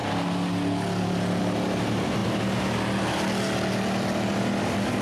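Dirt-track stock car engines running on the oval: a steady drone of several engines holding a fairly even pitch, with no hard revving.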